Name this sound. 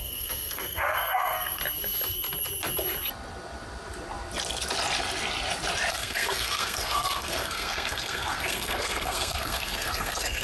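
running water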